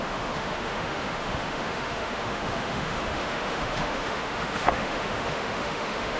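A fast mountain river rushing over rocks, a steady roar of water. A single short knock sounds about five seconds in.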